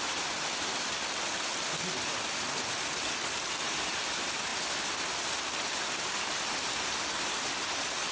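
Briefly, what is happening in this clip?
Steady, unbroken rush of falling water: a dense, even hiss that does not change through the whole stretch.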